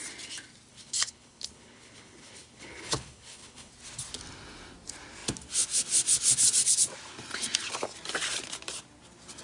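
Hands pressing and rubbing a freshly glued paper cutout flat onto a paper card, faint, with a few light taps and a quick run of back-and-forth rubbing strokes a little past halfway.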